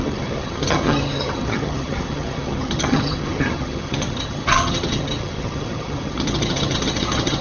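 Clicks as bet chips are placed in an online live blackjack game: a few single clicks at first, then a fast, even run of clicks near the end as chips are stacked one after another.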